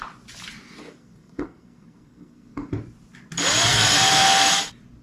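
A handheld power tool's electric motor is switched on, spins up with a rising whine and runs with a steady hiss for just over a second before cutting off. A few light knocks from handling the parts come before it.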